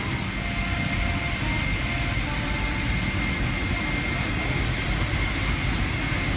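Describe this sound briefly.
Steady whoosh of a Boeing 777-300ER's cabin air conditioning during boarding, with a faint steady high tone above it and a murmur of passenger voices.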